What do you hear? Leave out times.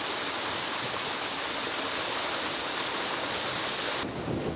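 Water of the Radau waterfall and its rocky cascade rushing and splashing over stone, a steady full hiss.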